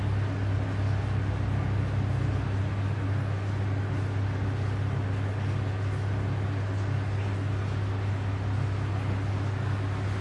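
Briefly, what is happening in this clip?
Panasonic FV-25TGU2 10-inch ceiling exhaust fan with a six-blade impeller running at speed. It gives a steady low hum under an even rush of air, with no change in pitch or level.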